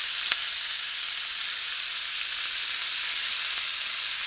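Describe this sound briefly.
Beef steak frying in a hot cast iron grill pan, a steady sizzle.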